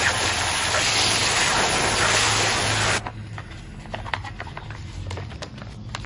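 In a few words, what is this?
hose spray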